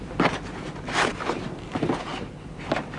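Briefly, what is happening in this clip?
Sheets of paper rustling as drawings in a large portfolio are handled and turned over: several short rustles.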